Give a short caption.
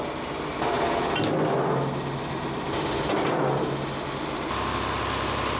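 John Deere loader tractor's engine running at a steady idle, rising and falling a few times in the later part as it works. It opens with the brief whine of a child's electric ride-on toy tractor pulling away.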